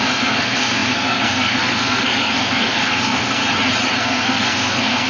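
Gravity-feed spray gun spraying topcoat (clear coat) onto a car bumper, a steady hiss of compressed air with a low hum beneath.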